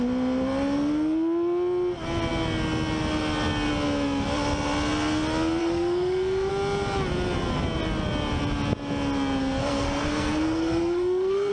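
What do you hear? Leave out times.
Yamaha YZF-R6's 600 cc inline-four engine screaming at high revs on track.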